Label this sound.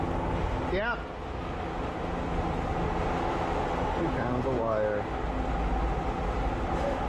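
machinery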